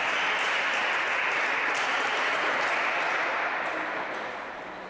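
Spectators applauding, a steady clapping that dies away over the last second or two.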